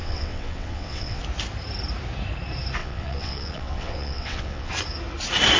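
An insect chirping, a short high-pitched chirp repeating a little more than once a second over a low steady rumble, with a brief louder rustle near the end.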